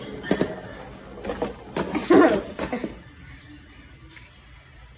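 Hard plastic clicks and knocks as a spinning Beyblade top is stopped by hand and lifted out of its plastic stadium: several sharp clicks in the first three seconds, then much quieter.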